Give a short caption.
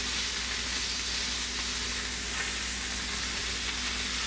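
Striped bass fillets frying in hot olive oil in a stainless steel sauté pan on high heat: a steady sizzling hiss.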